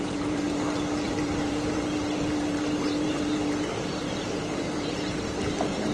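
Water trickling and lapping steadily in a pool, with a steady low hum underneath.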